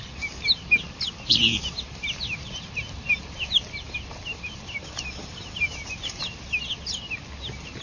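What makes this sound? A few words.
guineafowl chick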